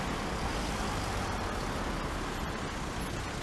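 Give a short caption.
City street traffic: cars driving past close by, a steady noise of engines and tyres.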